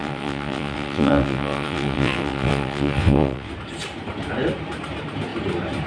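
A steady low rumble of background noise with faint, brief voices, and one dull thump a little past the middle.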